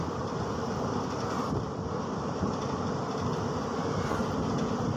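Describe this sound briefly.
Steady running noise of a passenger train coach at speed: the rumble and clatter of wheels on the rails, heard from the open coach door.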